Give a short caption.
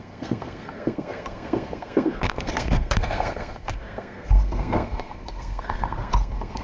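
Handling noise as the camera is moved around a workshop toward a lathe: scattered light clicks and knocks.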